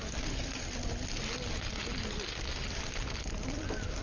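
Dry coconut palm fronds and newspaper crackling and rustling as they catch fire and are handled, with many sharp pops and crackles.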